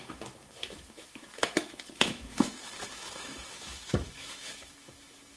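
Clear plastic shrink wrap crinkling and tearing as it is stripped off a sealed trading card box, with a burst of sharp crackles about one and a half seconds in. A dull knock about three and a half seconds in as the box is set down.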